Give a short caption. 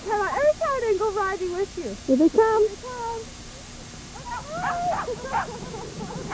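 A team of sled dogs yelping and howling.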